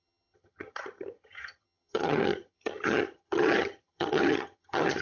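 Water sloshing and splashing in a plastic basin around a spinning top: a few small splashes, then, about one and a half seconds in, regular loud surges about three every two seconds.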